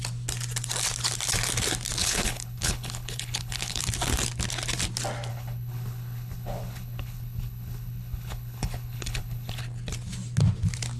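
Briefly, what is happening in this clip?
Trading card pack wrappers tearing and crinkling as football card packs are opened and the cards handled.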